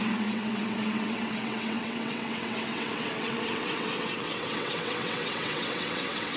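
Airbus AS350 Écureuil helicopter running on the ground with its rotor turning: a steady turbine whine over rotor noise, with a thin whine slowly rising in pitch. A low hum underneath fades out about halfway through.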